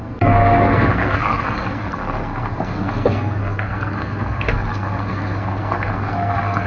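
Brussels sprouts in broth simmering in a frying pan, a steady bubbling hiss, with a few light knocks as chopped pak choi is tipped in by hand.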